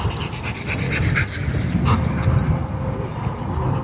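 Dogs panting while they play and wrestle, fairly quiet.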